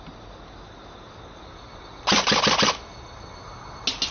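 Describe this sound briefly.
Airsoft gun firing rapid full-auto bursts.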